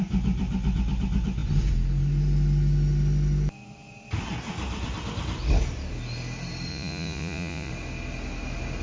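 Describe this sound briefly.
LML Duramax 6.6-litre turbodiesel V8 in a Camaro starting up after its glow-plug wait and running.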